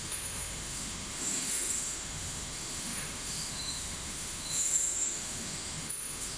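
Steady mechanical background noise with brief high-pitched squeals and a few sharp clicks.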